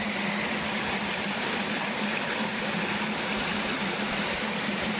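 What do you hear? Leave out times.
Steady rushing of a rocky mountain stream, a loud even wash of water noise.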